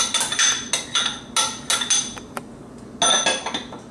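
A metal spoon knocking and scraping against a ceramic bowl as diced peaches are tipped into a stainless steel mixing bowl: a quick, uneven run of clinks. About three seconds in comes a louder ringing clatter as the emptied ceramic bowl is set down on another bowl.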